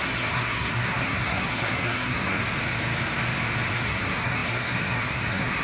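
Slow boat's engine running steadily, a constant low drone heard from inside the wooden passenger cabin.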